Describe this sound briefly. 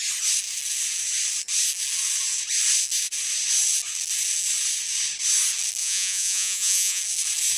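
Rhinoceros beetle stridulating while stranded on its back: a long, continuous rasping hiss that swells and fades in quick strokes, likened to a long mouth-kissing sound.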